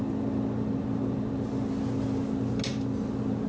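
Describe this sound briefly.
Metal pliers clinking against a small steel saucepan and the solidified bismuth as crystals are picked out.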